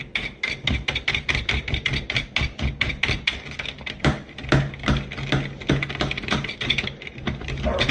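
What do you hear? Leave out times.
Rapid, irregular clicking while a screw is undone from the plastic ball housing of a Dyson DC50 vacuum cleaner.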